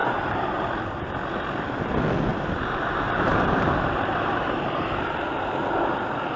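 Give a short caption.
Helicopter noise heard from right beneath it, from a lineman suspended on a line below the aircraft.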